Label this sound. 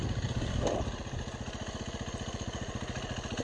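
motorcycle engine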